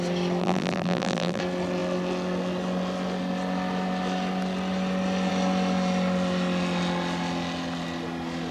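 Roto 85 four-stroke boxer engine of a 1/3-scale Fokker Dr.1 model triplane running steadily in flight, a propeller drone that grows a little quieter near the end.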